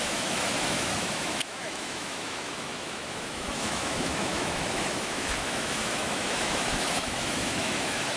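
Small surf waves breaking and washing up over a sandy beach: a steady rush of water. There is one sharp click about a second in, and it runs a little quieter for a couple of seconds after.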